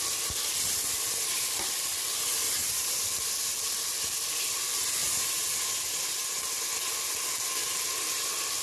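Minced meat and ginger-garlic paste sizzling steadily in hot mustard oil with fried onions in an aluminium pressure cooker, stirred with a steel spoon that knocks against the pot a few times.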